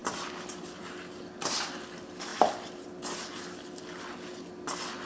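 Kitchen handling sounds as pinches of kosher salt are sprinkled onto a raw pork roast and worked in by hand: a few brief soft rustles, and one sharp clink against a dish with a short ring about two and a half seconds in. A faint steady hum runs underneath.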